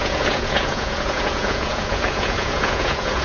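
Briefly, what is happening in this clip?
Pancit noodles in sauce sizzling steadily in a frying pan as they are stirred with a wooden spoon, with a few light knocks.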